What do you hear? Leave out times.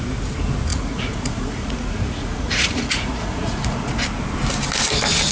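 Pages of a small paperback tarot guidebook being leafed through by hand.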